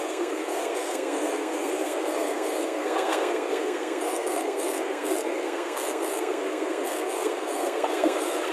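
Shallow stream water hissing and splashing steadily as a man wades through it, with no clear single knocks or tones.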